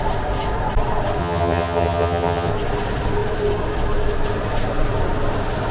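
Steady low mechanical rumble with a constant hum, typical of bakery machinery running.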